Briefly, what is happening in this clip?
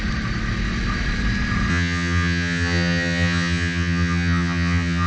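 An ATV engine runs steadily while riding.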